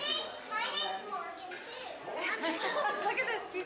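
A group of young girls chattering over one another in high voices.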